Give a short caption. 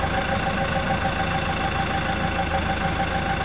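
An engine running steadily at idle.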